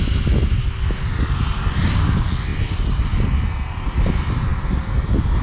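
Yu Xiang F11 Apache RC helicopter's rotor blades spinning steadily with a steady motor tone, one blade making extra noise because it is cracked.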